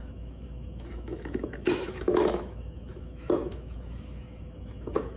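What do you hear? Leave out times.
Paper soda cup with a plastic lid being set down and tapped about on a wooden tabletop: a series of sharp, separate knocks and clicks at uneven intervals, about a dozen in all.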